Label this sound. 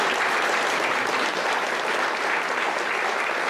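applause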